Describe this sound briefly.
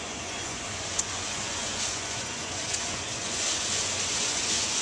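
Heavy hurricane rain and wind on a moving car, heard from inside the cabin: a steady rush of rain on the windshield and roof over the car's road noise.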